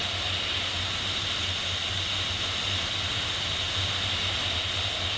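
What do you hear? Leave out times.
Steady rush of airflow over a PIK-20 sailplane in gliding flight, heard as wind noise on a camera mounted on the glider's tail. It is an even hiss, strongest in the upper range, over a low hum, and does not change.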